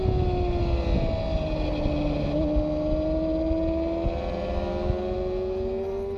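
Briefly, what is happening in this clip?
Honda CBR250RR racing motorcycle's high-revving 250 cc inline-four engine, heard onboard at speed with wind rush. The engine note climbs under acceleration and falls away when slowing for corners, several times over.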